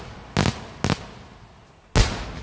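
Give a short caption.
Fireworks display.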